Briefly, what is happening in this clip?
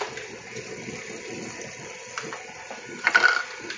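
Toy play-sink faucet running a thin stream of water into a plastic basin while java macaques rummage through it, with several sharp knocks of plastic dishes and cups being handled.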